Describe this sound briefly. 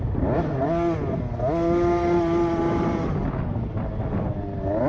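A 50cc two-stroke kids' motocross bike engine revving hard.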